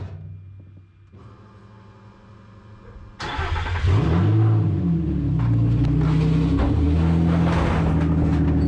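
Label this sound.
truck engine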